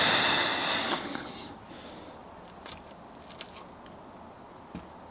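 Hands-on work on a brake caliper piston: a loud rushing hiss for about a second and a half, then quieter scraping with a few short metal clicks.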